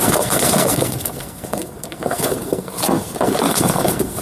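Fantail pigeons cooing, with wings flapping and water splashing as they bathe in a bowl of water. It is loudest about the first second and picks up again near the end.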